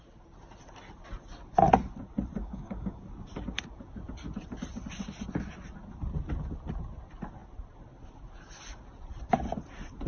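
Cane proofing baskets (bannetons) being turned over onto a board and lifted off proofed loaves: soft rustling and light taps of cane and hands, with a sharper knock about one and a half seconds in and another near the end.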